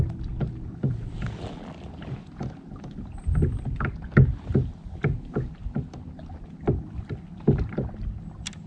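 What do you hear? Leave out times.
Irregular light clicks and knocks of fishing tackle being handled in a plastic kayak.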